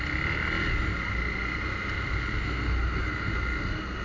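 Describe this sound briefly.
Honda CBX 250 Twister's single-cylinder engine with its stock exhaust running as the motorcycle rides in traffic, with a steady whine over a low rumble, heard through an action camera's built-in microphone.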